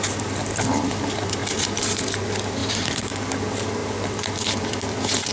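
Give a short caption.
Small foil-lined Lotte Xylitol gum wrapper being folded and creased between fingers: irregular light crinkles and crackles, with a few sharper snaps, over a faint steady hum.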